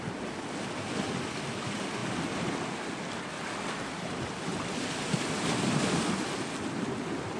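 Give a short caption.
Small sea waves washing in and breaking over rocks and a rocky cliff foot: a continuous rush of surf that swells and eases with each wave.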